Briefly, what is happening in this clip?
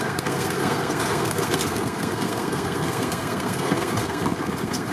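A vehicle engine idling steadily, a continuous low rumble with no change in speed.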